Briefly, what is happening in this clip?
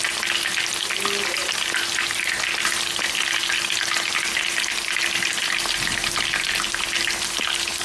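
Whole pork hock deep-frying in hot oil.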